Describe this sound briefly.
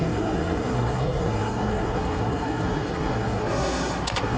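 Hyundai Himsen marine diesel generator running steadily at 720 rpm, just started and idling without load, with a loud engine-room drone and steady low tones.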